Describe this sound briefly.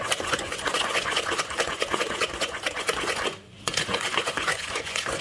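Cake batter beaten fast in a glass mixing bowl, first with a wooden spoon and later with a wire whisk: a rapid, continuous clatter of utensil against glass.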